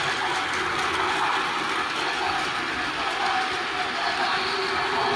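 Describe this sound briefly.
Battery-powered Tomy Plarail toy trains running on plastic track: a steady whir of small motors and gears.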